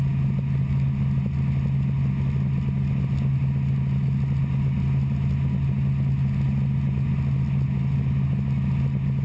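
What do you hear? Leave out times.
Helicopter engine and rotor noise heard from inside the cabin in level cruise flight: a loud, steady, low drone that does not change.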